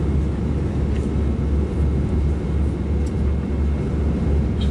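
Steady low rumble of cabin noise inside an Airbus A320 airliner, with a few faint clicks.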